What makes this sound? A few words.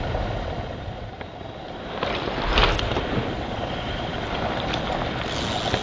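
fish splash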